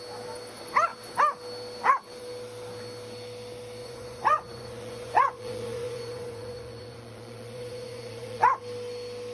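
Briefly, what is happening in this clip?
A small dog barking sharp, high yips in quick bursts of two to five, dozens in all, at an upright vacuum cleaner. The vacuum's motor runs steadily underneath with a constant hum and whine.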